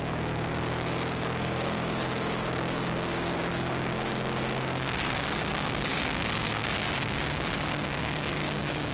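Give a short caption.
Motorboat engine running at speed under load while towing a wakeboarder.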